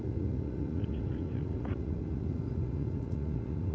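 Cabin noise of a Boeing 737-900ER climbing after takeoff, heard from a window seat beside its CFM56-7B turbofan engine. The engine and airflow make a steady, loud rumble, with a few constant tones humming through it.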